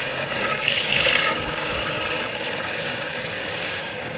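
Electric stirrer motor of a homemade sugar-dispensing and stirring machine running steadily, turning its stirrer rod in a mug of tea. A brief hiss comes about a second in and a short knock near the end.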